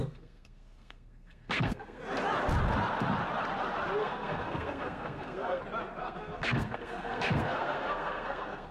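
A single gunshot bang about one and a half seconds in, followed by audience laughter that carries on through most of the rest, broken by a few sharp knocks.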